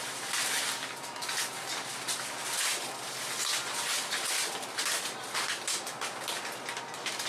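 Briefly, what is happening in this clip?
Leaves and twigs rustling and crackling.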